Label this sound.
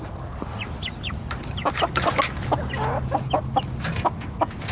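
chicken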